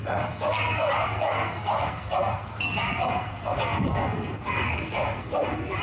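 A dog barking over and over, about two or three barks a second, with a low thump about three and a half seconds in and another near the end.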